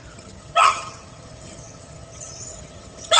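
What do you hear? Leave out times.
Chihuahua barking.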